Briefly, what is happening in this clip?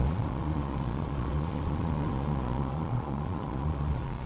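Engine and tyre noise inside a moving vehicle's cabin: a steady low drone.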